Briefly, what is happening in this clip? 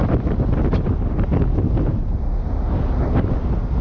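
Steady drone of a large car ferry's engines heard from its open deck.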